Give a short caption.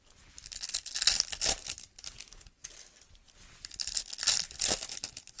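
Wrappers of Topps Match Attax Chrome card packs being torn open one after another and crinkling as the cards are pulled out.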